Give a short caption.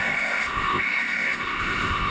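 Kawasaki KX100 dirt bike's two-stroke single-cylinder engine revving hard and climbing through the gears, its pitch rising again and again as each gear winds out.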